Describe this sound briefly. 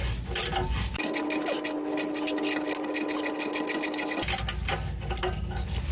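Ratchet clicking in repeated uneven runs as an oxygen-sensor socket turns a seized downstream O2 sensor out of a 1999 Jeep Cherokee XJ's exhaust.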